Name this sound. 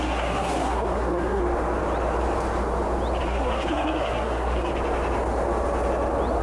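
animal calls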